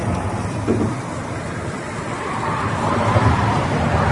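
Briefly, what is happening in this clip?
Steady road traffic noise, with vehicle engines running and a low hum that rises and falls.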